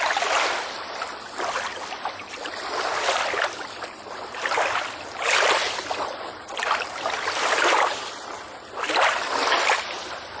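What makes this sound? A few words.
waves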